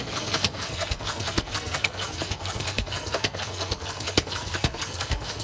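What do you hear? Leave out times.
Child-proof cap assembly and wadding-pressing machine running: a steady mechanical hum and hiss with sharp clacks repeating at an even rhythm.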